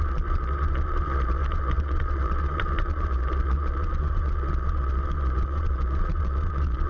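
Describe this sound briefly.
Steady wind rumble on the microphone of a camera riding on a road bicycle at speed, with a steady hum running through it.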